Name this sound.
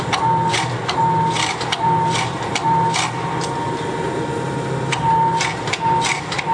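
power hammer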